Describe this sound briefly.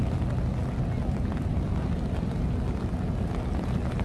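Steady low rumble of outdoor city noise in the rain, heaviest in the bass, with a few faint ticks.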